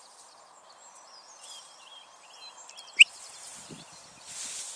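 Steady swishing rustle of tall grass as a dog runs through it, with birds singing in the background. About three seconds in a short, sharp, high squeak stands out as the loudest sound, and the rustle swells near the end.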